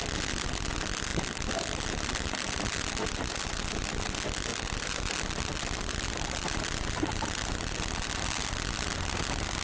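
Brothers Buzz Saw Fountain, a ground firework fountain, burning steadily: a continuous hiss with dense, rapid crackling as it sprays sparks and stars.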